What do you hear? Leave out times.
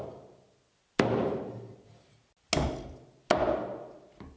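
Chinese cleaver chopping through a salted, air-dried goose on a thick round chopping block: five heavy chops, each a sharp whack that rings on briefly.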